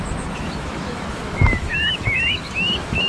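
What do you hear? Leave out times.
Woodland birds singing and calling over the steady rush of a rocky stream.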